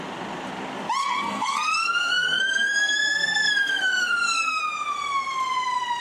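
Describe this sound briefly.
Fire engines' diesel engines running steadily as the appliances pull out.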